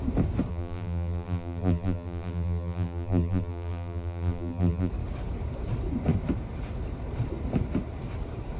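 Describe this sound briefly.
Road noise inside a car driving over deep, rutted snow: a steady low rumble with frequent irregular thumps and knocks as the tyres and suspension ride over the packed snow.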